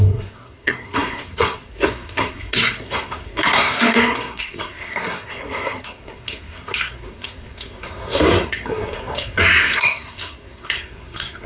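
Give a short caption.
Metal spoons and chopsticks clinking and scraping against bowls, a pan and a metal tray as two people eat, in irregular light clicks.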